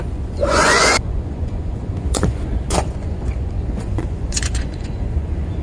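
Hand tools being worked at a car wheel: a short noisy burst with a rising whir about half a second in, then a few separate sharp clicks.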